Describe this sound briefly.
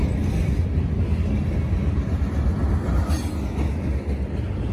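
Freight cars of a passing train (covered hoppers and tank cars) rolling by close at speed: a steady, loud rumble of steel wheels on rail with clickety-clack.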